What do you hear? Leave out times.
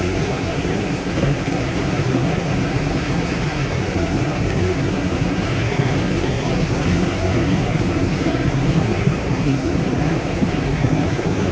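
Car of a 1975 KONE inclined traction elevator travelling along its inclined track: a steady rumble of rolling and running machinery with a steady low hum.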